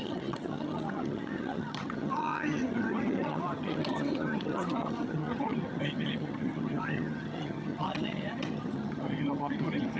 Stroomi Beach Tallinn, binaural
recording from the Sonic Surveys of Tallinn workshop, May 2010